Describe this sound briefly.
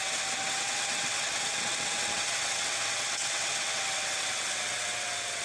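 Temperature-controlled CPU cooler fan from a stock AMD cooler whirring.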